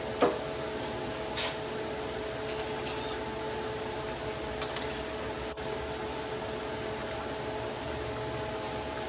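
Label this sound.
seasoning jar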